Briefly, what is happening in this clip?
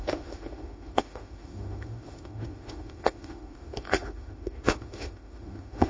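Silicone bubbles of a simple dimple fidget toy pushed in one at a time by hand, each giving a sharp pop-click.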